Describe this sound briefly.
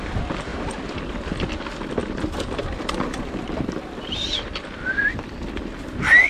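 Electric mountain bike riding over a rough dirt trail: a steady rush of tyre, wind and rattle noise with many small knocks.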